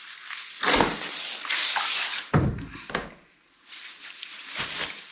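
Handling noise: a bag rustling as it is worked in a plastic basin, with a dull thump about two and a half seconds in and another soon after.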